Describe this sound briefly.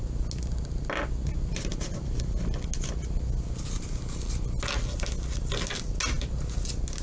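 Tarot cards being handled and shuffled: scattered taps and slides of cards.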